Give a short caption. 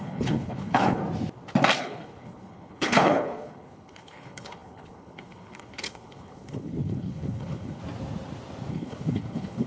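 A wheelbarrow being pushed.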